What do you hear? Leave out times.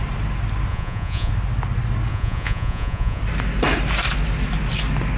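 Outdoor ambience.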